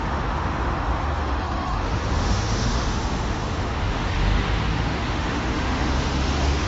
Den Haag, Kneuterdijk, Den Haag, Nederland - Kneuterdijk
Binaural recording.
General atmosphere on the Kneuterdijk in The Hagues.
Zuid-Holland, Nederland, 4 April 2014